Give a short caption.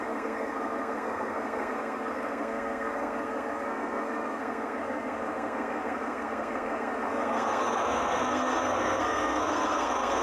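ScotRail Class 158 diesel multiple unit pulling in, its engine and transmission whine growing louder as it approaches.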